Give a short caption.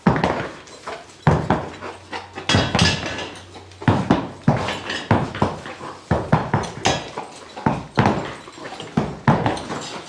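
Belgian draft horses walking in harness on a dirt barn floor: irregular hoof thuds mixed with the clinking and clanking of trace chains and the metal evener dragging behind them.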